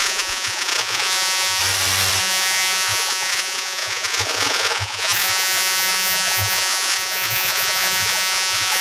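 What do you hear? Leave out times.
Power drill with a small bit boring into a bowling ball around the thumb insert, run in several bursts with short pauses, its motor speed rising and falling under load.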